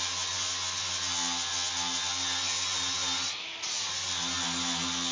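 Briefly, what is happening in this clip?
A hammer drives a chisel against a caster's steel mounting plate on a metal cart top.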